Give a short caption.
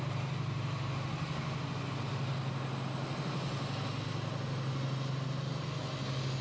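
Freightliner Class 70 diesel locomotive's V16 engine droning steadily as it hauls a container train slowly past, its pitch shifting slightly. Container wagons rumble along behind it.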